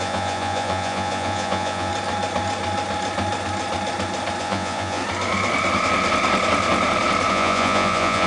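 Reliable Barracuda sewing machine running steadily while winding a bobbin, the needle still going up and down because its clutch does not free the handwheel from the needle drive. The motor's whine rises in pitch about halfway through.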